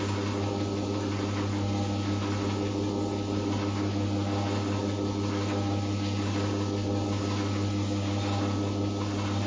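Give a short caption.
Bowling ball spinner's electric motor running steadily, with a tan 3M Scotch-Brite pad scouring the spinning ball in a dense, even hiss over the hum.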